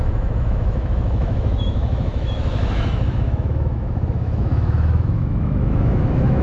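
A single-cylinder Yamaha R15 motorcycle being ridden through traffic: a steady rush of wind and road noise with the engine running underneath, and a brief swell of passing traffic about two seconds in.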